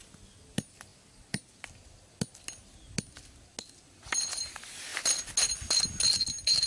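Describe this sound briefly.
Small hatchet striking bamboo.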